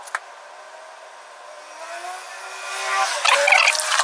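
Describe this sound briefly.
Hands pressing on a swollen, water-soaked Quick Dam flood bag.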